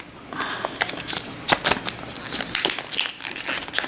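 Thin clear plastic coin bag crinkling and crackling in the fingers as it is opened and a coin is worked out, in quick irregular crackles.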